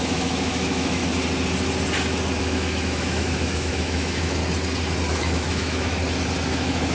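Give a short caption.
Dynapac CA25D single-drum road roller's diesel engine running steadily, heard up close.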